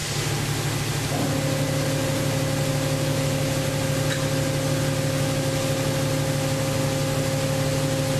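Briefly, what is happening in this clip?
Daewoo Puma 2000SY CNC turning center idling under power: a steady hum with several steady tones.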